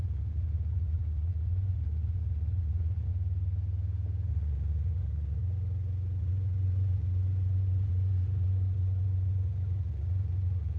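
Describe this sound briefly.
Vehicle driving on a dirt road, heard from inside the cab.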